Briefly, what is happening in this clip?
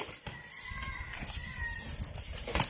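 BMX bikes being ridden on concrete: tyres rolling and scattered sharp knocks and clicks from the bikes landing and hitting the ground.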